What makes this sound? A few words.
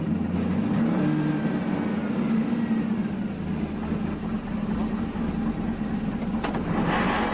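car engine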